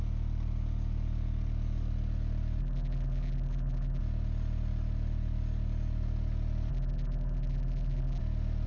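A steady, loud 38 Hz test tone played through a car subwoofer driven by a Cerwin Vega H1500.1D monoblock amplifier, with a stack of buzzy overtones above it. The gain is being turned up to just below clipping.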